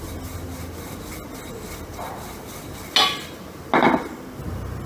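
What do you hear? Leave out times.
Wooden rolling pin rolling chapati dough on a floured counter, a faint rubbing.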